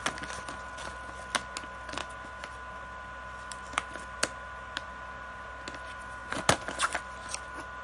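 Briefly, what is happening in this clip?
Plastic snack bags crinkling and crackling as they are handled and lifted, in several short bursts with quiet gaps between, over a faint steady high-pitched tone.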